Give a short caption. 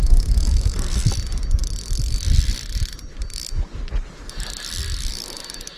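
Fishing reel being cranked to bring in a hooked trout, its gears clicking and whirring, with a low rumble underneath.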